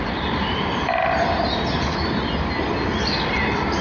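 A single short, rattling, rasping animal call about a second in, over a steady low background hum, with a few faint, high, brief bird chirps.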